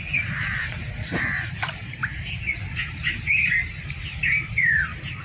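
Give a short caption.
Small birds chirping: a running series of short, quick, falling chirps.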